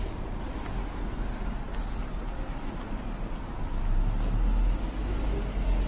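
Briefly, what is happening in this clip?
Road traffic on a city street, engines running close by.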